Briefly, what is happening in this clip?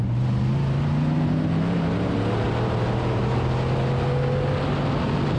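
Dirt late model race car's V8 engine heard from inside the cockpit while racing.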